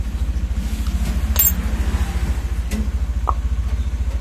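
A sharp metallic clink about one and a half seconds in, followed by a few fainter taps, as small metal parts of a blender blade mounting and its bushing are handled and straightened with a drill bit, over a steady low hum.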